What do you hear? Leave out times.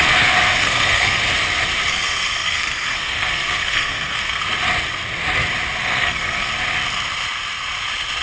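Skis sliding and scraping over snow with wind rushing over the microphone.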